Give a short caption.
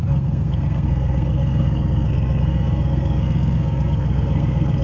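Jeep Wrangler Rubicon 392's 6.4-litre HEMI V8 heard through a straight-piped exhaust with an X-pipe, dumped before the rear axle.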